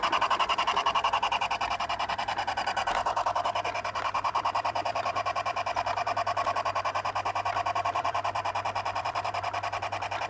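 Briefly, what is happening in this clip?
Model garden-railway locomotive running along its track, heard from close behind: a steady whine at several pitches that drifts slowly up and down as it goes, over fast, fine clicking from the wheels and gearing.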